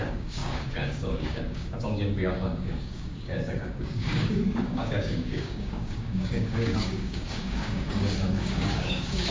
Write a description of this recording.
Elderly choir, Vocal exercises